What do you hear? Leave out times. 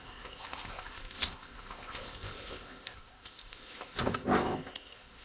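Small boat sitting on a river with water lapping at its hull and wind on the microphone.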